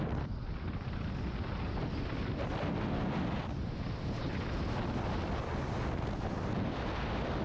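Wind rushing over the microphone of a downhill mountain bike at speed, mixed with the tyres running over dirt and loose stones.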